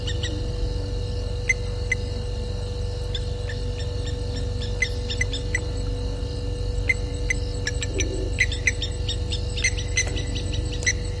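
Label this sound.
insects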